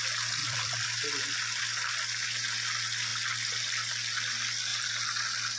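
Pieces of coated fish deep-frying in a pan of hot oil: a steady, even sizzling hiss, with a low steady hum underneath.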